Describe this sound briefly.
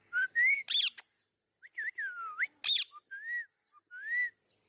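Indian ringneck parakeets calling.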